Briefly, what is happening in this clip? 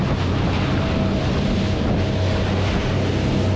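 Sailfish center-console boat running at speed: a steady engine drone under heavy wind buffeting on the microphone and the rush of spray off the hull.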